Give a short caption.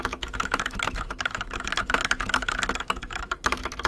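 Fast, continuous typing on a mechanical keyboard fitted with fully lubed Gateron Brown tactile switches: a dense run of key clicks, broken by a few brief pauses.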